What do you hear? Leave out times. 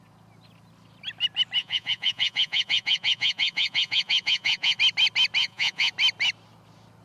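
An osprey calling.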